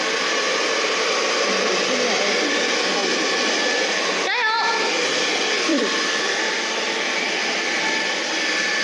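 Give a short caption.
Handheld hair dryer running steadily, a constant blowing hum.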